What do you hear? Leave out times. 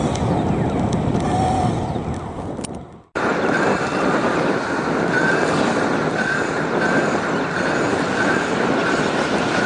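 Wind rushing over the microphone of a camera riding along a roadside bike lane, mixed with tyre and road rumble and passing traffic.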